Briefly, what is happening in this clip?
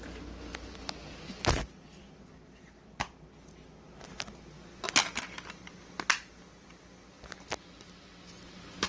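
Plastic clicks and knocks of a DVD being handled: lifted off a DVD player's open disc tray and snapped onto the hub of its plastic case.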